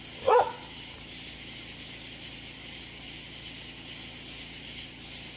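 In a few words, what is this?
dog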